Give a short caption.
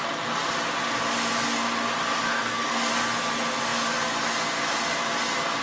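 Tormach CNC mill spindle running while a tool bores holes in an aluminium plate, a steady machine whine with a few held tones over a constant hiss, with coolant sprayed from a nozzle at the cut.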